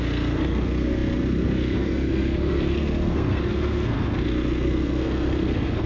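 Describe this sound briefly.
Dirt bike engine running under way on a trail, its note rising and falling with the throttle.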